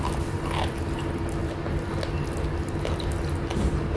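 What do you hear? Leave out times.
Close-up chewing of a raw round green eggplant, with wet mouth sounds and scattered sharp clicks, over a steady low background hum.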